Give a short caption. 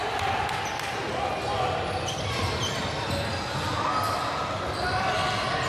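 Indoor basketball game: a ball bouncing on a hardwood court with frequent sharp knocks, over steady echoing chatter from spectators and players in the gym.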